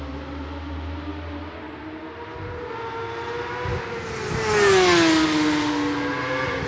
West Kingsdown, UK - British Superbikes 2004 ... qualifying two ...
British Superbikes ... qualifying two ... Dingle Dell ... Brands Hatch ... one point stereo mic to mini disk ...